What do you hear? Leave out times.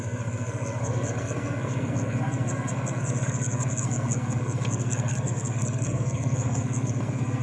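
Railway locomotive running with a steady low hum that grows slowly louder.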